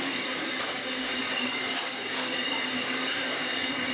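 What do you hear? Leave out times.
Loaded standard-gauge grain hopper wagons rolling past at speed, a steady rumble with irregular clicks from the wheels over the rail joints. A steady high-pitched wheel squeal rings over it.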